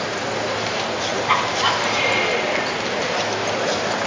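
Steady background noise of an indoor arena, broken about one and a half seconds in by a short sharp yelp-like call, with a brief high thin tone just after two seconds.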